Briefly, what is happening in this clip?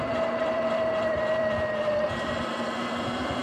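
Sur-Ron electric dirt bike cruising: a steady whine from its electric motor and drive, drifting slightly in pitch with speed, over tyre and wind noise.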